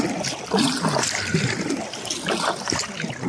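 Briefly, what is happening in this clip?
River water splashing and lapping around inflatable kayaks as they are paddled, with irregular small splashes.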